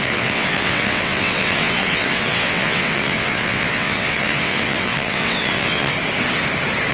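A large flock of birds perched in a bare tree, all calling at once: a steady, dense chatter with many short chirps and squeaks over it.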